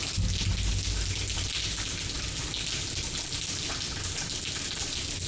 Valenciennes, France - Sewers soundscape
Into the Valenciennes sewers, sounds of the water raining from everywhere. To be here is the best Christmas day ever !